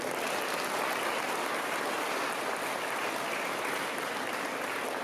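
Audience clapping, starting abruptly and holding steady, thinning a little near the end.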